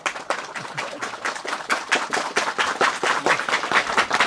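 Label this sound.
crowd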